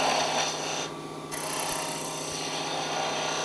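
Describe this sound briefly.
A turning tool cutting a spinning wooden blank on a wood lathe.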